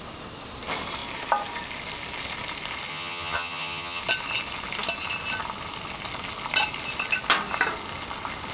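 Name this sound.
frying eggs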